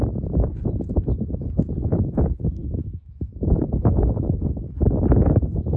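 Close handling noise: a rapid, irregular run of knocks and rubbing as a 360 camera is fitted and screwed onto its aluminium mounting pole, with short pauses between bursts.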